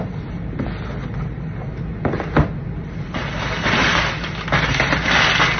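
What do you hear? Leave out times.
Crumpled packing paper rustling and crunching as it is pulled out of a cardboard shipping box.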